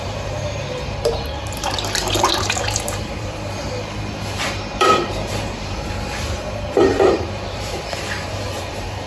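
Kitchen clatter: scattered clinks and knocks of dishes and utensils over a low steady hum, the sharpest about four and a half seconds in and two more close together a couple of seconds later, with some running-water sound.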